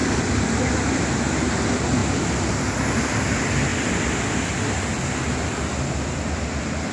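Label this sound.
waterfall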